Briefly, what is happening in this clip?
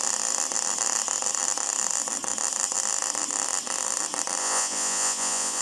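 MIG welding arc sizzling steadily as a bead is run in the flat position.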